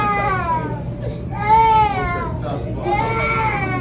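A baby crying in about three long, wavering wails, one after another.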